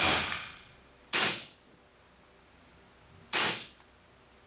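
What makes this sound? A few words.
airsoft pistol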